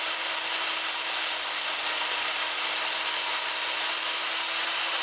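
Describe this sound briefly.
Sliding miter saw with a Diablo aluminum-cutting blade slowly cutting through an 80/20 extruded aluminum profile lubricated with WD-40: a steady, loud, high-pitched screech of blade on metal over the motor's whine.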